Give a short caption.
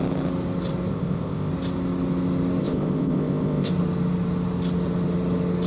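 Small cruiser's engine idling steadily, a low even hum with faint regular ticks over a background hiss.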